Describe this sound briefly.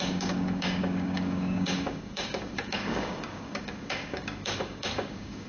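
Keys on a Toshiba TEC B-EX4T1 label printer's operation panel being pressed one after another, a quick irregular run of sharp clicks while its menus are stepped through.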